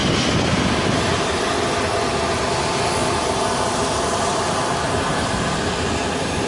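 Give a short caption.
Steady roar of jet turbine noise with a faint high whine held through it, as heard around aircraft on an airfield flight line.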